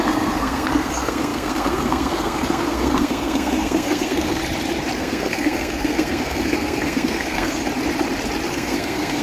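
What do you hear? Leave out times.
Shallow creek water trickling and babbling steadily over rocks and roots.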